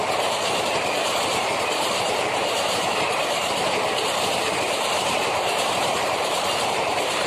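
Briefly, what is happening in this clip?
Electric locomotive horn.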